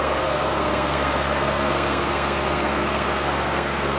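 Blueberry harvesting machine running steadily in the field: a constant engine and machinery drone with a thin, steady high whine on top.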